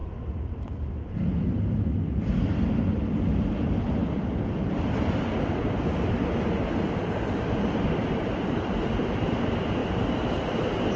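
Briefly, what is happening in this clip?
A New York City Subway A train approaching through the tunnel and pulling into the station.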